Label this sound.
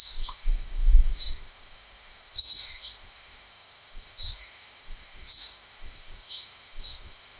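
bird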